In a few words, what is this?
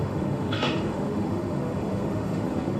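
hammer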